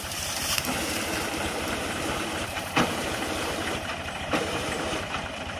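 Diesel tractor engine running steadily while driving a tractor-mounted reaper binder that is cutting standing wheat, with a few short sharp clicks from the machinery.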